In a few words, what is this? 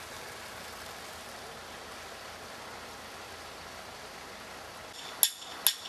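knocking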